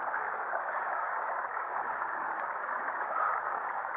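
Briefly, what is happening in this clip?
Small mountain stream running over rocks, a steady rush of water.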